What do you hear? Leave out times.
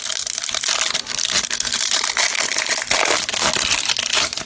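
A 2020 Bowman Chrome trading-card pack wrapper being torn open by hand and crinkled, a dense run of crackling and rustling with sharp clicks.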